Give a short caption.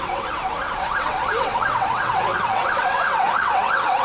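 Fire engine siren, loud.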